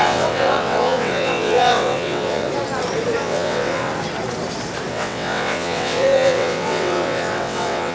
Santiago de Cuba, calle Jose Maria Heredia
street corner near the market place
December 2003